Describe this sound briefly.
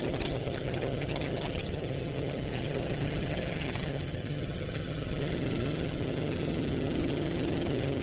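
Mini bike's small engine running hard while being ridden, close to the helmet microphone, with frequent short knocks over the engine.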